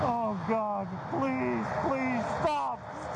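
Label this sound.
siren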